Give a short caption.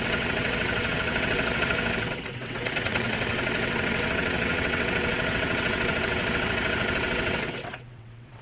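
Singer 237 sewing machine running at high speed, stitching through stacked layers of heavy fabric.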